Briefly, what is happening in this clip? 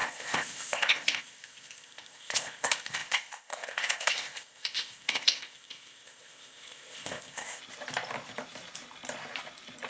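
Hard plastic pieces of a dog treat puzzle clicking and clattering in bursts as a dog noses and paws at it, shifting its wedges and knocking its bone-shaped pegs about on a wooden floor.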